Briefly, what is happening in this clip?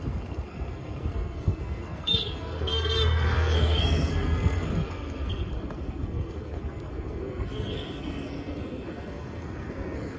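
Street traffic rumbling steadily.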